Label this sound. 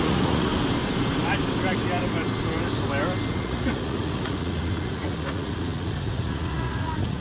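convertible roof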